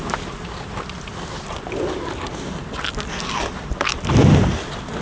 Walking along a small road, some cows went to see us. We were their television ! I recorded 2 cows eating. Microphones are almost into the muzzle, it's disgusting !
31 July, 16:00